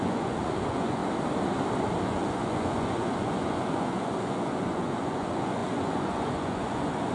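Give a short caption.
Steady rush of ocean surf breaking, with wind on the microphone.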